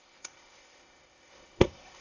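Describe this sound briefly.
Irregular small clicks and taps of metal and plastic computer parts being handled: a steel 2.5-inch hard-drive tray, its screws and the mini-PC board being fitted together by hand.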